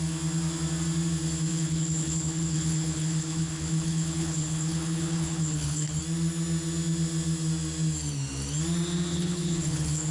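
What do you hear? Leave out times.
Quadcopter's electric motors and propellers running with a steady, high hum.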